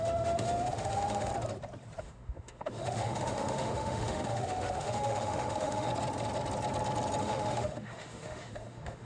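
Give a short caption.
Brother computerized sewing machine stitching a seam, its motor whine rising and falling in pitch with sewing speed.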